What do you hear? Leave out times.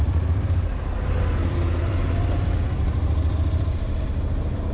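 Honda NC750X motorcycle's parallel-twin engine running steadily, with a strong low rumble and an even pitch throughout.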